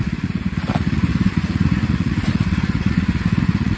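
A small engine running steadily in the background, a fast, even low throb, with a couple of faint clicks.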